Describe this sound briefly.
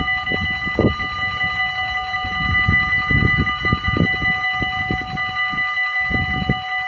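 Dutch AHOB level-crossing bells ringing without a break, a steady metallic ringing, while the barriers come down. Low irregular rumbles lie underneath.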